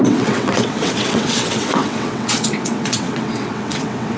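Handling noises as a burger is picked up off its paper wrapper: a few light knocks and rustles, the loudest about a quarter second in, and a short crisp rustle near the end as the burger reaches the mouth.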